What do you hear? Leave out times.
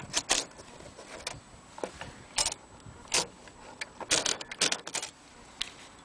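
Keys being struck on a Corona Standard manual typewriter, the typebars clacking in quick irregular runs.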